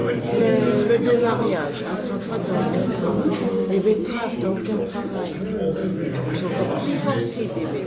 Mont-Saint-Guibert, Belgique - Comme chez vous
In a restaurant, called "comme chez vous", which means you're "like at home".